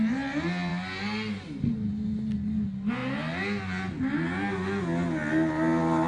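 600 micro sprint car's 600cc motorcycle engine, revving hard and backing off again and again as the car laps a grass oval: the pitch climbs, drops sharply about one and a half and two and a half seconds in, then climbs again.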